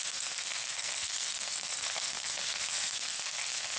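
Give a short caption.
Beef steaks searing in a hot cast-iron pan over a wood fire.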